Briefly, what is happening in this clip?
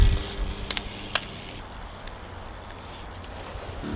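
BMX bike tyres rolling on concrete with a rising rush.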